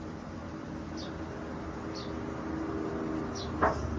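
A steady low rumble of background traffic, with short high chirps several times through it and a single sharp knock shortly before the end.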